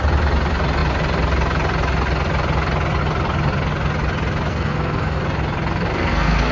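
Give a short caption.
A truck's diesel engine idling steadily. Its low hum shifts in tone a few times.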